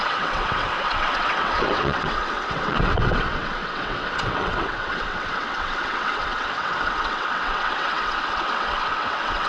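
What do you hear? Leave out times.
Shallow creek water rushing steadily over rocks and gravel.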